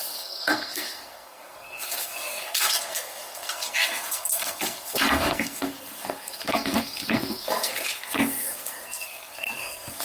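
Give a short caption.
A plastic toilet seat's hinges and mounting hardware clicking and knocking against the porcelain bowl as the seat is fitted, a series of irregular sharp taps and clatters.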